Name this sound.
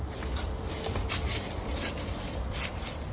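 leaf rustling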